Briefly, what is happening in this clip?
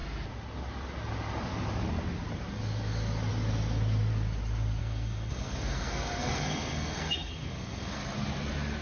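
Mercedes cars, vintage and sports models, driving past one after another, their engines running at low revs, with the pitch shifting as each car goes by.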